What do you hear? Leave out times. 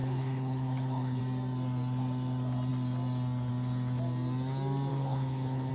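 Steady, unchanging low electrical hum with a faint higher whine riding on it.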